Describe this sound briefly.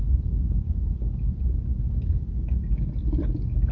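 A man chewing a mouthful of food with faint, wet mouth clicks, over a steady low rumble in a closed car cabin.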